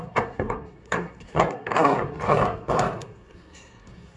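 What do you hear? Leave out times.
Hand tool scraping and cutting at old windshield seal.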